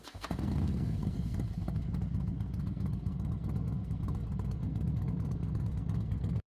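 Motorcycle engine running, loud and steady, starting about half a second in and cutting off abruptly near the end.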